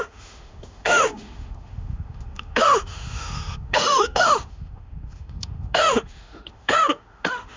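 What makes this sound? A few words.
cough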